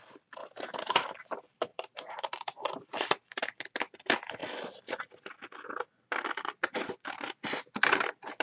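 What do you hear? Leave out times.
Scissors cutting a glossy magazine page.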